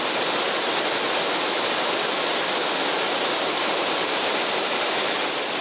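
A waterfall cascading over rock ledges into a pool: a steady, loud rush of water that drops a little in level near the end.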